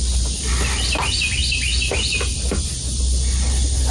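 Leather boot laces being pulled tight and handled, giving a few sharp clicks and taps, the loudest about a second in. A bird calls a short run of quick, high notes in the background at about the same time.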